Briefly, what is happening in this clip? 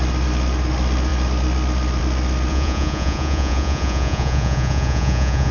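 Ursus tractor's diesel engine running steadily under load while pulling a seedbed cultivator across the field, heard from inside the cab.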